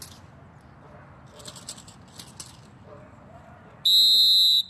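A single loud, steady high-pitched tone, lasting under a second and starting and stopping abruptly, about four seconds in. Before it, faint scuffs and rustles.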